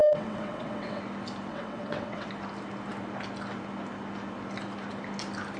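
A loud steady test tone that goes with colour bars cuts off abruptly about a third of a second in. After it there is only a faint steady low hum and scattered small clicks of a fork against a plate while a taco is picked apart.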